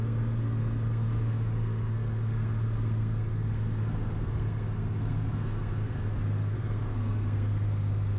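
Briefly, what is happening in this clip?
Plow truck's engine running under load, heard from inside the cab.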